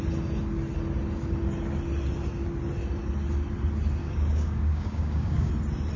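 Low rumble of distant road traffic, with a steady droning engine hum that fades out a little past halfway.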